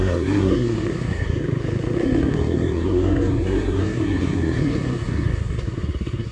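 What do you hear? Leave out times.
Kawasaki KLX300 dirt bike's single-cylinder four-stroke engine under way, its pitch climbing and falling over and over as the throttle is opened and rolled off.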